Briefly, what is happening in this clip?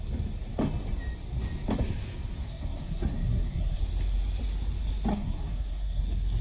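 LHB high-capacity parcel vans rolling past on the track with a steady rumble and hiss.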